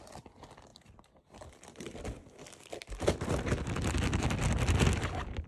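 Plastic zip-top bag crinkling and rustling as it is handled. The sound is scattered at first and grows loud and continuous about two and a half seconds in.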